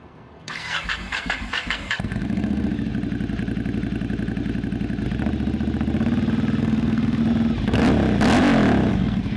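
Ducati Scrambler's air-cooled V-twin turned over by its starter for about a second and a half, catching a little over one and a half seconds in and settling into a loud idle through an Arrow slip-on exhaust with no baffle and the catalytic converter removed. Near the end the throttle is blipped once, the pitch rising and falling.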